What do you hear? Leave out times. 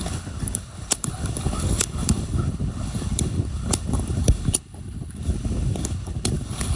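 Small fire of split kindling and feather sticks crackling.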